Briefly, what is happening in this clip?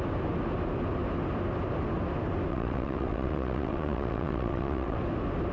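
Steady in-flight cabin noise inside a KC-135 Stratotanker's boom operator pod: a constant rumble of engines and rushing air.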